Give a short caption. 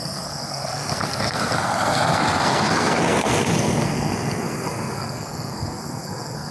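Insects, crickets or cicadas, buzzing steadily in a high, even band.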